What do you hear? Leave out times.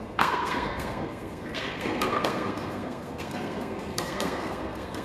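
Pickleball paddles hitting a hard plastic ball during a rally.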